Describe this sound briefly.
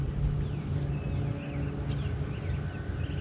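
Birds chirping, many short falling calls, over a steady low rumble, with a few faint clicks.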